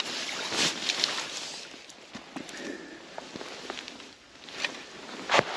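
A landing net being handled at the water's edge to land a small fish: uneven rustling and water noise, with a few light clicks and a sharp knock about five seconds in.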